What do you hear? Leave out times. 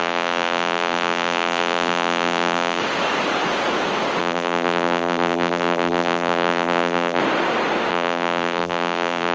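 Calm ocean waves breaking and washing onto a beach.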